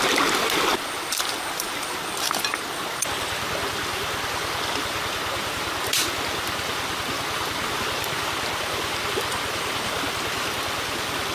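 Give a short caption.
Shallow rocky stream running steadily over stones.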